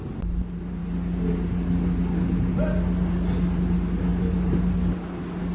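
Heavy diesel engine running steadily at constant speed, a low even drone with a steady hum that sets in about half a second in.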